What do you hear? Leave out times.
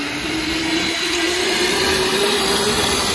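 Razor electric mini dirt bike running.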